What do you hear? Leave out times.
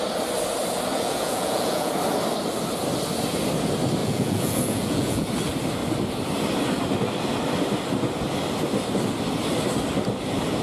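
Container freight train passing close by: a loud, continuous rumble as its flat wagons roll past, with the wheels clattering over rail joints in a steady clickety-clack.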